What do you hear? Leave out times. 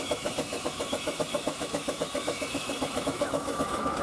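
Steam traction engine running and driving a saw bench through a long flat belt.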